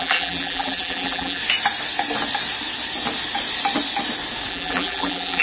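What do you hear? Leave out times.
Chopped sword beans sizzling in oil in a clay pot, with a wooden spoon stirring and scraping through them.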